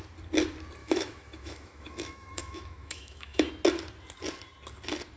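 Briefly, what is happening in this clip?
Hard edible clay chunks being crunched and chewed in a mouth held close to the microphone.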